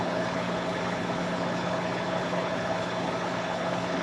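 Three-phase electric motor of a milling machine running steadily with no belts on at about 1750 rpm, powered from single-phase supply: an even hum and whir with a steady whine.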